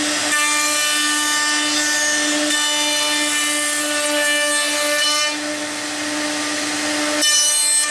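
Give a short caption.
The two 5-horsepower high-speed router motors of a CSR-750CNC stair router running at a steady whine while their dovetail bits rout housings into the left and right stair stringers.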